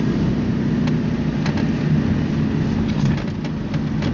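Diesel Fiat Punto driving, heard from inside the cabin: a steady low engine and road drone with a few light clicks.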